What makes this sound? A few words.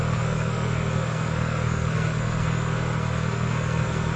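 engine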